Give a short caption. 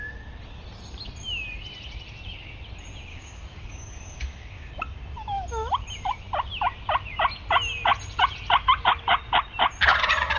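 A wild tom turkey gobbling among high songbird chirps.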